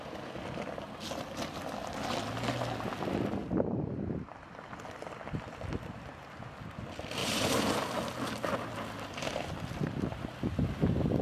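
Wind buffeting the microphone, with a Subaru Forester's engine running underneath as the car works over a cross-axle gravel-and-dirt mound in an all-wheel-drive diagonal traction test. The gusts come in two loud stretches.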